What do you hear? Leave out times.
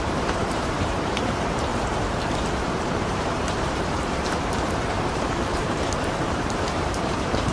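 Steady, even rain, with many single drops ticking sharply over the hiss.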